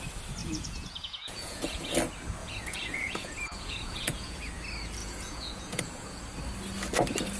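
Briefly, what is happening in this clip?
Kitchen knife cutting pineapple on a wooden chopping board: irregular knocks of the blade on the board.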